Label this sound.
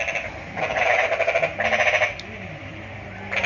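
animal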